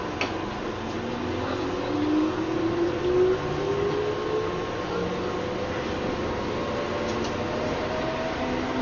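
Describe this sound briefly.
Keihan electric train running, heard from inside the front car: a steady rumble with the traction motors' whine slowly rising in pitch as the train gathers speed, and light clicks from the wheels.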